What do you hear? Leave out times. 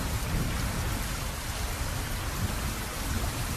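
Heavy rain falling steadily, with a deep low rumble underneath.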